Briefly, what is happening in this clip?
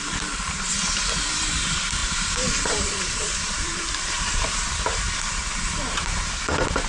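Food sizzling as it fries in an oiled pan over a wood fire.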